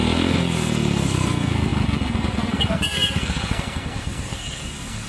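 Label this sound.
scooter engine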